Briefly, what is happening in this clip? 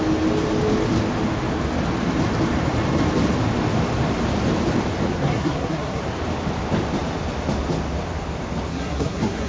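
MTR SP1900 electric multiple unit running through the station without stopping: a loud steady rumble of wheels on rail as it passes.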